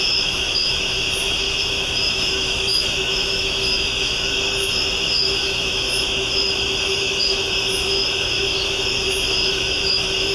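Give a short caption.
Night insect chorus in woodland.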